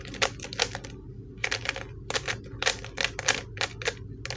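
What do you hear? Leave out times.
ShengShou 3x3 speed cube turned fast through a solve.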